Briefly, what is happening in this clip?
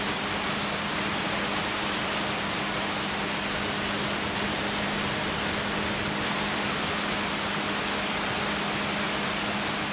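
Steady drone of a light aircraft's engine and propeller in level flight: a low hum at an even pitch under a loud, constant rush of air.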